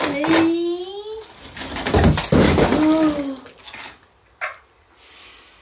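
Knocks on brickwork, then a loud crash of a chunk of brick and mortar coming down about two seconds in. Wordless exclaiming voices come before and after the crash.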